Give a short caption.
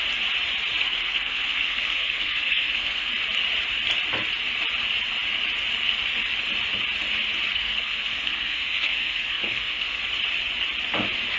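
Bacon frying in a pan, a steady sizzle throughout, with a few short knocks of kitchen handling.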